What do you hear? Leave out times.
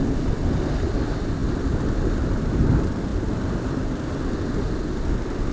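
Heavy, steady wind rumble buffeting the microphone, mixed with the sea washing against the rocks.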